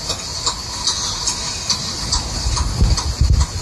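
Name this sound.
ticking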